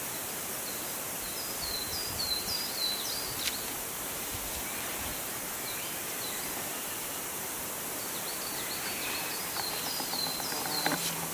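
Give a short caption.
Woodland ambience.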